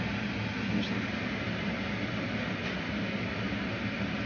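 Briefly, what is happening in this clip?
Steady low hum and hiss of kitchen background noise, with a few faint clicks.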